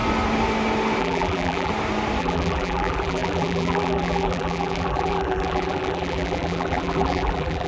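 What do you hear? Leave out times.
Seibu 2000 series electric train running, heard from inside the car: a steady rumble of wheels on rail under even motor and gear tones.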